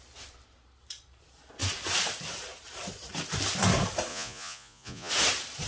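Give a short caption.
Packing tape on a large cardboard box being slit and peeled, with irregular scraping, tearing and knocking of cardboard as the flaps are worked open.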